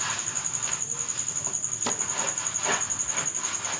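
A cricket trilling steadily in a high, rapidly pulsing tone, with a few faint clicks about two and three seconds in.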